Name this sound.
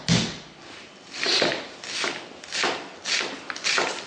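meat pounding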